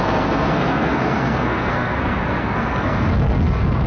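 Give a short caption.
Heavy goods vehicles, articulated lorries, driving round a roundabout: diesel engines running with tyre noise.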